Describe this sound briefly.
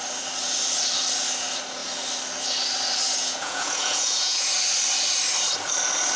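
Bench belt-and-disc sander running with a steady motor whine.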